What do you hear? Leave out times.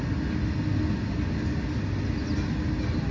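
Freight train of tank wagons rolling past, a steady rumble of steel wheels on the rails.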